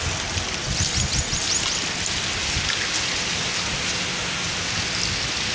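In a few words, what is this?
outdoor ambience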